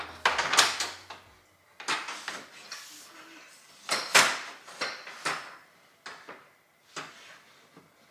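Wire-mesh puppy divider panel clattering and knocking against the frame of a Diggs Revol dog crate as it is worked into place, in a string of separate rattles about a second or so apart.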